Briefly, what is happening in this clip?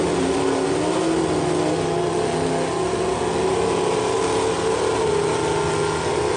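Several demolition derby cars' engines running hard and revving up and down as they ram one another, with the odd bang of a collision.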